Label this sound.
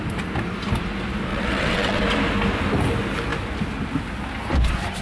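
car door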